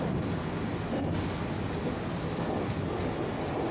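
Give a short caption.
Electric train running at speed, heard from inside the driver's cab: a steady running rumble with irregular wheel knocks as it crosses points and rail joints.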